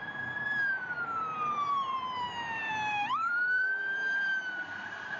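Police car siren wailing: a long, slow fall in pitch, then a quick rise about three seconds in, holding high again.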